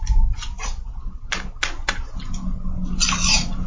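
Trading cards being handled on a tabletop: several light clicks and taps over the first two and a half seconds, then a short rustling swish a little past three seconds in.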